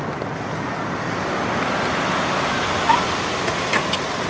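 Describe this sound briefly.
A car rolling slowly up across a parking lot, a steady mix of engine and tyre noise.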